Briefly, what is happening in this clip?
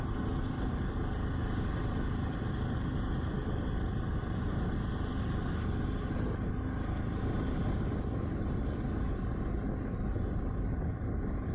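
Jet boat under way, its 4.8 L LS V8 engine running steadily with no change in speed.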